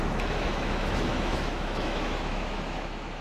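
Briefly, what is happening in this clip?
Steady running noise of a Hong Kong double-decker tram and the street traffic around it.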